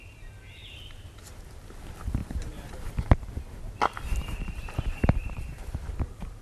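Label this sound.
bird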